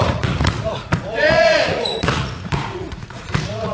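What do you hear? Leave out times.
Indoor volleyball play in a large gym: repeated sharp slaps of the ball off players' hands and arms, with short squeaks and players calling out between hits, echoing in the hall.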